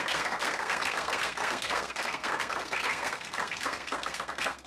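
Audience applauding, many people clapping together, the applause tapering off near the end.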